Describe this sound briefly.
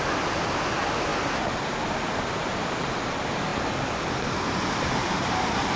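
Steady rushing of a mountain stream flowing over rocks and boulders.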